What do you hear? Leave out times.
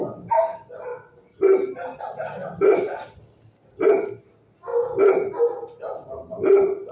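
Dog barking over and over.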